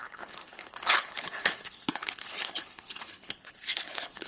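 A small cardboard box and the packaging inside it being opened by hand: irregular rustling and crinkling with scattered light clicks as the flaps are folded back, loudest about a second in.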